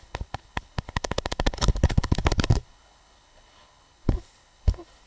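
Fingers tapping on a gaming headset's boom microphone: a fast run of sharp clicks that speeds up and grows louder for nearly three seconds, then stops. Three single taps follow, a little over half a second apart.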